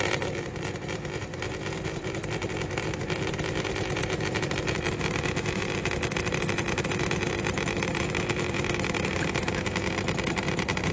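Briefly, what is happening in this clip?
A motor vehicle's engine running on the move.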